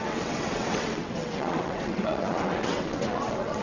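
Indistinct voices of people chattering over steady background noise, with a couple of sharp clicks partway through.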